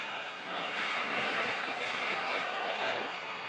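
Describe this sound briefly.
Airbus A319 jet airliner on its takeoff roll, its twin jet engines at takeoff power.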